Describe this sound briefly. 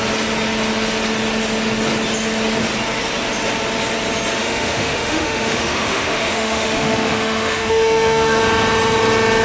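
Hydraulic waste-paper baler running.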